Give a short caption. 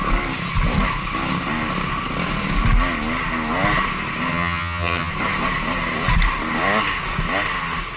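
Off-road dirt bike engine revving up and down as it is ridden hard over rough trail, with sharp knocks from the bike striking rocks and bumps.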